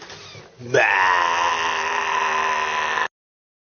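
After about a second of soft noise, a loud, drawn-out wailing cry starts suddenly, sweeps up in pitch, holds for about two seconds and is cut off abruptly.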